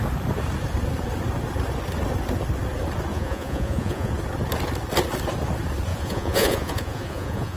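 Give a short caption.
Motorbike ride through city traffic.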